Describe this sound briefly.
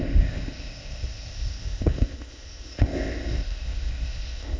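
Underwater sound heard through a camera's waterproof housing.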